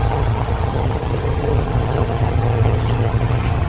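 Isuzu Giga FVZ dump truck's diesel engine idling: a steady low rumble with an even mid-pitched hum over it.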